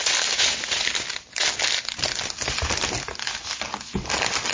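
Clear plastic packaging crinkling and crackling as it is handled, in an irregular run of quick crackles.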